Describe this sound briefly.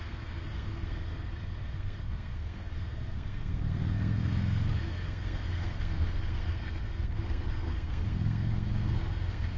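Motorcycle engine heard from onboard, pulling up in pitch several times as it accelerates and falling back between.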